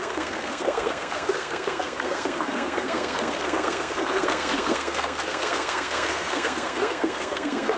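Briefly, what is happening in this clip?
Steady rushing of a fast-flowing river current.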